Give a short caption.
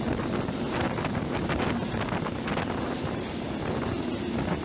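Freight train wagons rolling past close by: a loud, steady rumble of steel wheels on rail, broken by repeated clicks and clatter as the wheelsets pass over rail joints.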